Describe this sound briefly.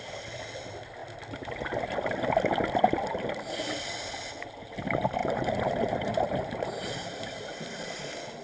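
Scuba regulator breathing underwater.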